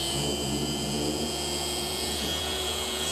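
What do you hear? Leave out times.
Electric rotary polisher running steadily against wet-sanded paint.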